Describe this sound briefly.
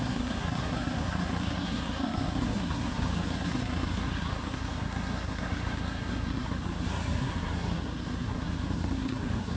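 Diesel engine of a Volvo EC55C mini excavator idling steadily.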